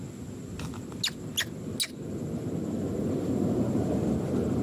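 Baby macaque giving short, high-pitched squeaks: three in quick succession about a second in and one more near the end. A low rustling noise builds up underneath from about halfway.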